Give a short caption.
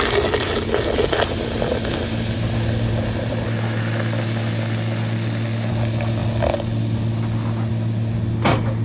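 Hot water poured in a steady stream into a plastic pitcher over a tea bag.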